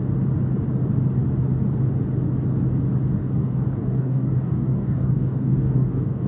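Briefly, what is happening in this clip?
Cabin noise of a Swearingen Metroliner in flight: its twin Garrett TPE331 turboprops make a steady drone with a low propeller hum.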